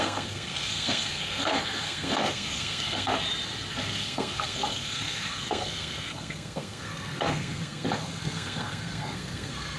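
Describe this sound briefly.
Wooden spatula stirring and scraping onion-tomato masala and spice powders around a nonstick kadai, with irregular sharp knocks against the pan over a steady sizzle as the spices are sautéed in the oil.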